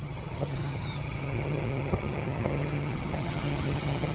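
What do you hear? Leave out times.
Wind rushing over the camera microphone during descent under an open parachute canopy.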